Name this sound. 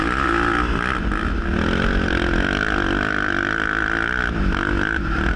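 ATV engine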